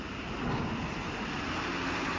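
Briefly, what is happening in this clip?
Diesel truck engine running under load as the truck drives over a steel ferry ramp.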